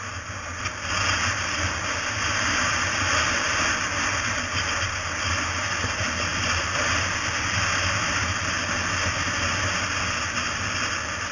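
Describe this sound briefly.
Motorcycle engine running with wind and tyre noise while riding on a gravel road.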